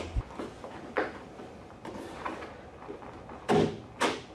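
Laminate plank being pressed and knocked down by hand into its drop-and-lock joint: a few sharp wooden knocks with light scraping between, the two loudest close together near the end.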